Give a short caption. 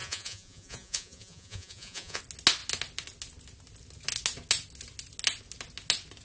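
Wood fire crackling: irregular sharp pops and snaps of varying loudness over a low, steady rumble.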